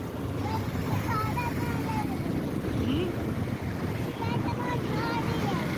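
Steady running noise of a motorcycle being ridden on a road, with wind rushing over the microphone.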